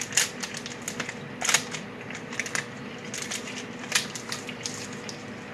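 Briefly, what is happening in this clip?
Close-up chewing and crunching of a chocolate-coated caramel biscuit bar.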